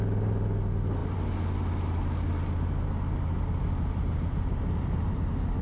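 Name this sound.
car engine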